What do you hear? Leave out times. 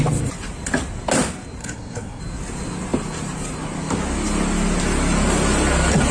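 Hard plastic panels of an Olymplast ODC 03 M drawer cabinet clicking and knocking as they are handled and pressed together during assembly. The clicks are scattered.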